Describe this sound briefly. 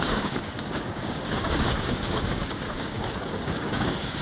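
High wind buffeting a Coleman Instant tent, its fabric walls flapping and rattling without pause and surging louder with the gusts.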